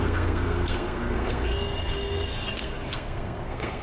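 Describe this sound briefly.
Close-up eating sounds: fingers squishing rice and curry on a steel plate, and wet chewing, with many small clicks and smacks.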